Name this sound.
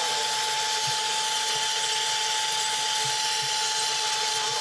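butane torch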